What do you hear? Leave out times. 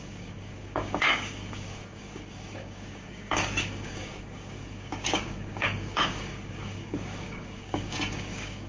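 Rolling pin knocking and clacking against a rolling board as dough is rolled out.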